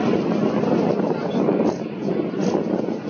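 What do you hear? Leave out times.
Bombardier DHC-8-402 (Dash 8 Q400) turboprop airliner taxiing, its two Pratt & Whitney Canada PW150A engines giving a steady, even engine noise, with indistinct voices nearby.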